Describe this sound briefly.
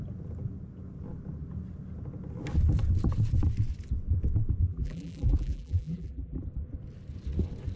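Water lapping and knocking against a kayak hull.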